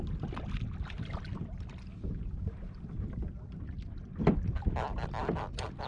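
Wind rumbling on the microphone over water lapping at a kayak, with scattered knocks and splashes against the hull, the loudest about four and a half seconds in.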